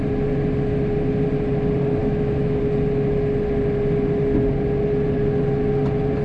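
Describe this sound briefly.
Snowplow vehicle's engine running.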